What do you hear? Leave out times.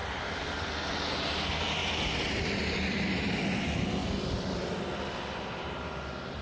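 A passing vehicle.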